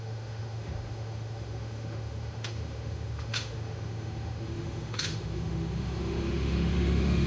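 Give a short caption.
Steady low hum, with a few sharp clicks and knocks as a laptop's metal heatsink-and-fan assembly is handled and set onto the motherboard.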